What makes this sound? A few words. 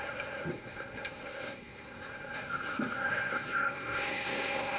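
hay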